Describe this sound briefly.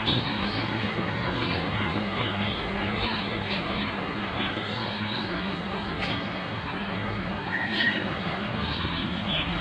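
Electric fan running: a steady airy whoosh with a low motor hum. Short high chirps come and go over it throughout.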